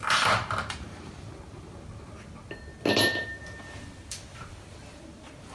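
A metal spoon clattering against a stainless steel pot: two short clatters about three seconds apart, the second leaving a brief ringing tone, then a light click.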